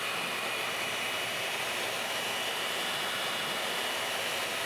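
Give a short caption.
ShopBot CNC router spindle running at 16,000 RPM with a 1/4-inch roundnose bit carving pink foam, with its dust extraction running: a steady high whine over a loud rush of air.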